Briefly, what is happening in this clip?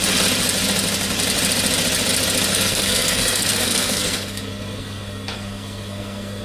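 Industrial sewing machine stitching fleece in three runs.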